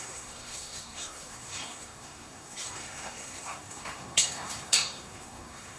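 A boxer's paws crunching softly through snow, then two sharp clanks about four seconds in as it steps onto the open steel treads of a spiral staircase.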